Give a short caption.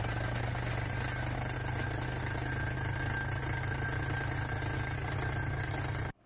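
Truck-mounted borewell drilling rig's engine running loud and steady with a deep hum.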